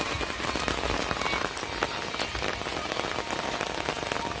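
Heavy rain falling steadily, with a dense spread of sharp drop ticks close by.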